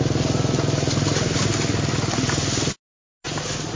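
A motorcycle engine idling steadily, cutting off suddenly about three seconds in; after half a second of silence a fainter outdoor background takes over.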